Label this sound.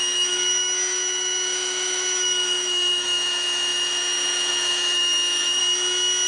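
belt sander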